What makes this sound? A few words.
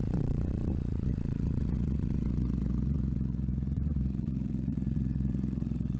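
motorcycle exhaust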